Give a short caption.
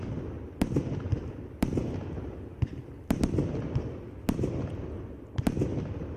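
Absolute Fireworks 'Rolling Thunder' 150-shot, 30 mm firework cake firing shot after shot.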